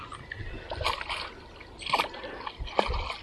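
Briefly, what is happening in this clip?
Water splashing and sloshing in irregular bursts as a hooked carp is played in close to the bank, with scattered sharp clicks and dull knocks.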